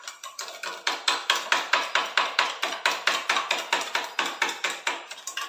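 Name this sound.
spoon stirring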